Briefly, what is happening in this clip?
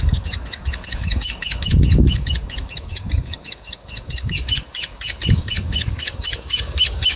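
Great spotted woodpecker chick begging from inside its nest hole.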